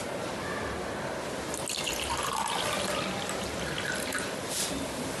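Water being poured from a plastic cup into a glass tumbler: a faint trickle with drips and small splashes from about one and a half seconds in.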